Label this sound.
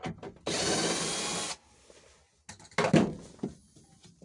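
power drill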